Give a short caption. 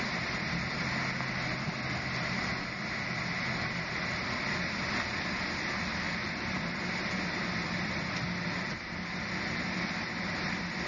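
Steady cabin noise inside a Boeing 767-300ER taxiing, its two General Electric CF6-80C2B6 turbofans running at taxi power: a constant rumble and hum with a few held tones.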